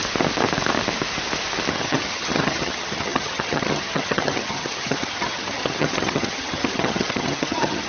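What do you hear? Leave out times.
Heavy rain falling steadily, a dense, irregular patter of individual drops striking hard surfaces over an even hiss.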